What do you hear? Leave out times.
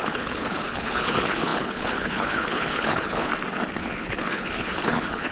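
Mountain bike tyres rolling over the wooden plank floor of a shipping-container tunnel, a low rumble.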